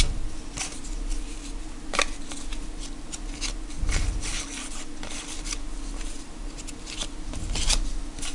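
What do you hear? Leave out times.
1990 Upper Deck baseball cards being flipped through by hand, each card slid off the stack onto the next: an irregular run of light clicks and scrapes of card stock.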